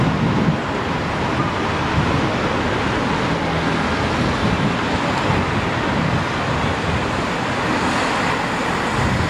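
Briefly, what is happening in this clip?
Great Western Railway Networker Turbo diesel multiple unit running as it approaches, a steady engine and rail noise under irregular wind buffeting on the microphone.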